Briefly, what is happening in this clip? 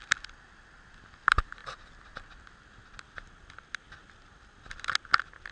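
Handling noise from a hand-held camera: scattered clicks and scrapes over a steady hiss.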